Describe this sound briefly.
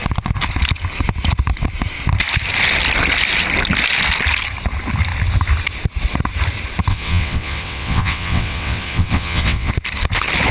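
Whitewater rapid rushing around a kayak, with many hard splashes and thumps of water breaking over the boat and against the camera.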